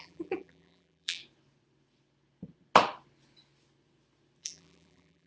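A few sharp clicks and knocks of a plate and kitchen things being handled, the loudest a single knock about two and a half seconds in, over a faint low steady hum.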